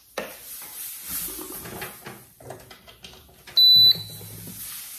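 Soft handling noises, then a portable electric cooktop's control panel gives one short, high, steady beep as it is being switched on.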